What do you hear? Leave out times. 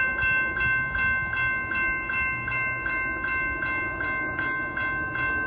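Railroad grade-crossing bell ringing in a steady, fast run of repeated strokes, its high ringing tones unbroken throughout: the crossing is activated for an approaching train.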